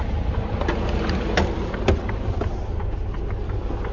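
Lorry's diesel engine idling steadily, with a few light clicks and knocks over it.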